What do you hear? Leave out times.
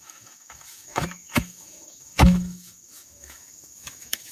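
A steady, high-pitched chorus of insects.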